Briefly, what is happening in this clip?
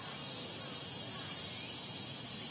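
Steady, high-pitched chorus of insects buzzing without a break.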